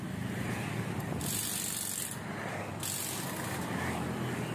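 Steady motor-vehicle traffic noise with engines running, and two short bursts of high-pitched hiss, the first about one and a half seconds in and the second about three seconds in.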